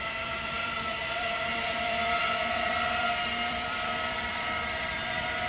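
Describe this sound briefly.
Realacc RX130 mini quadcopter's brushless motors (1306 size, 3-inch three-blade props) whining steadily in flight, the pitch wavering slightly as the throttle changes.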